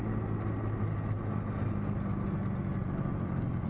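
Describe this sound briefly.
Steady engine drone and road noise of a car cruising on a highway, heard from inside the moving car.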